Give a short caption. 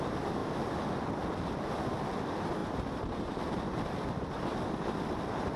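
Paramotor engine and propeller running steadily in flight, mixed with heavy wind buffeting on the microphone.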